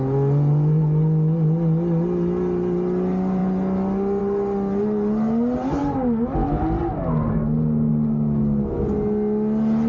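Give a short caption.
Drift car's engine heard from inside the cabin.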